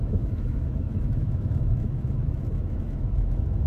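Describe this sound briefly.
Car driving slowly over a rough, potholed dirt road, heard from inside the cabin: a steady low rumble of engine and tyres.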